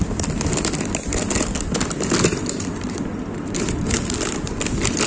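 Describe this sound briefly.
Plastic packaging crinkling as it is handled, with many quick, irregular crackles.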